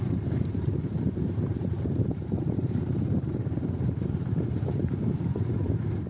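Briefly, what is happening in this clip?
Steady engine drone and rushing road noise of a motor vehicle under way.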